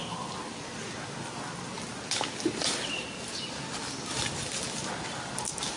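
Dry leaves and twigs crackling as monkeys move about on leaf litter: a few sharp crackles around the middle, then a quick run of about six near the end. One or two faint high squeaks come in between.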